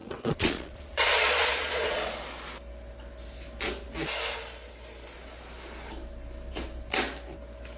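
Dry rice poured from a plastic bag into a clear plastic storage canister: a rushing hiss of grains that starts suddenly about a second in and tapers off, followed by a few light knocks of handling the canister and bags, over a steady low hum.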